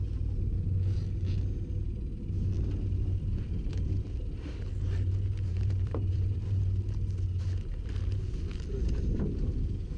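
A steady low rumble under a few rustles and sharp clicks of fishing gear and a bag being handled in a small boat.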